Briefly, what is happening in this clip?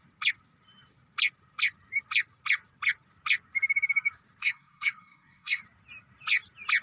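Bush quail calls.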